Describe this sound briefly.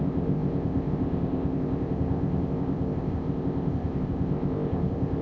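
Steady cabin noise of an Airbus A319 airliner descending on approach, engine and airflow noise heard from a window seat, with a steady hum running through it.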